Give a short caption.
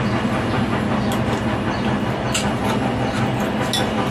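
Eating noodle soup: noodles slurped and broth sipped, with a metal fork and spoon clinking sharply against a ceramic bowl several times. A steady low hum runs underneath.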